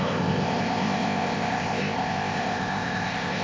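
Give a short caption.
A motorcycle engine revs up.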